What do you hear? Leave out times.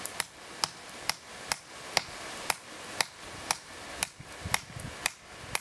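Hand hammer striking a red-hot railroad spike held in pliers on a granite rock anvil.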